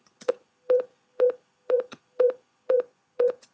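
Final Cut Pro's unrendered-playback warning beep: a short mid-pitched beep repeating evenly about twice a second, seven times. It is the sign that the clip's audio does not match the sequence settings and has not been rendered.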